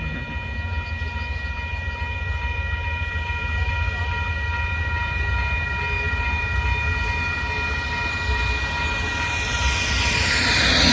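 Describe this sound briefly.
Railroad crossing bell ringing steadily while the gates go up behind the departed train, over a low rumble.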